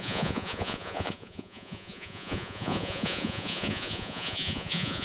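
Footsteps and scattered light clicks and taps on a hard floor, coming at an uneven pace.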